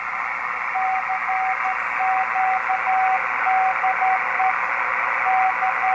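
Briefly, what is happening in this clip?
A CQ call in Morse code (CW) coming from a Drake TR-4C transceiver's MS-4 speaker: one steady tone keyed in dots and dashes, with a couple of short pauses between groups, over the receiver's steady band hiss.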